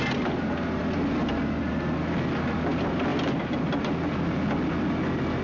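Compact track loader (tracked skid steer) engine running steadily under load, heard from inside the cab while it grades dirt, with a few scattered clicks over the steady engine sound.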